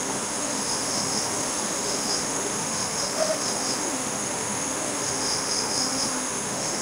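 Crickets chirping faintly, short trills of a few quick pulses repeating every second or so, over a steady high hiss.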